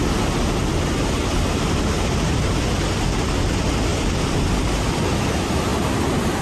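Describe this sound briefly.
A waterfall's rushing water: a loud, steady noise with no breaks.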